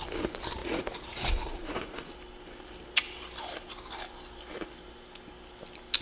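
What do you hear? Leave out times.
Soft freezer frost crunched between the teeth and a metal spoon scraping frost off the inside walls of a mini freezer.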